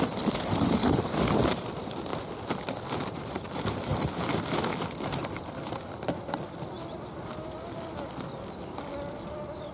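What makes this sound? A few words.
rustling leaves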